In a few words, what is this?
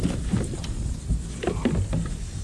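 wind noise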